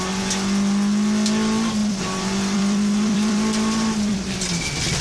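Rally car engine heard from inside the cabin, held at high revs under full throttle, with a brief dip about two seconds in as it changes up, then dropping off near the end as the throttle comes off. Sharp clicks of gravel striking the car are scattered throughout.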